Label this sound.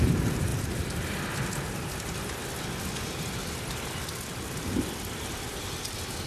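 thunderstorm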